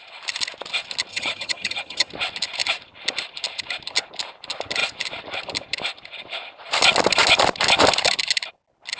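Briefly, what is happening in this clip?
Rattling and jangling of a dog's camera vest and its fittings, with grass brushing against it, as the dog runs through rough grass.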